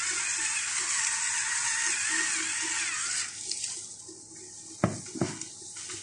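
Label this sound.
spice grinder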